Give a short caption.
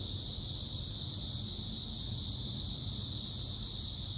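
Steady, unbroken high-pitched chorus of night-singing insects such as crickets, with a faint low hum beneath it.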